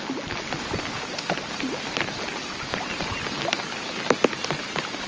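Light drizzle: scattered, irregular raindrop ticks, with one sharper tick about four seconds in.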